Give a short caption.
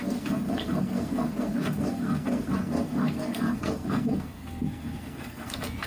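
Stinging-nettle soup simmering in a metal pan over a wood fire.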